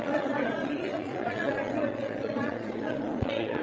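Many people talking at once in a crowded restaurant dining room, a steady din of overlapping conversation.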